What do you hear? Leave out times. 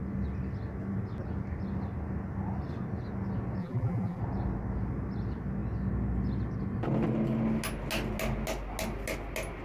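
A steady low hum with faint high chirps.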